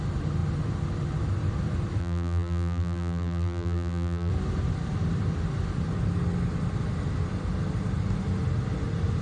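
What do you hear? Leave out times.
Steady roar of a jet airliner in flight, heard inside the cabin beside the wing, deep and rumbling with an engine hum on top.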